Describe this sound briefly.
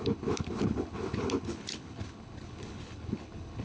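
A sheet of origami paper being folded and creased by hand: quiet rustling with sharp, crisp crackles scattered all through.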